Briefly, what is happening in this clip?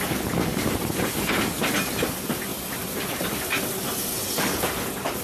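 Steam-hauled vintage train heard from an open wagon: the wheels clicking and clattering over the rail joints under a steady rolling rumble, with steam hissing.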